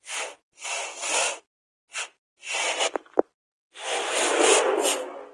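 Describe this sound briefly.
Red-hot steel knife blade, forged from a tractor disc plough, quenched in water. It sizzles in short bursts as it is dipped again and again.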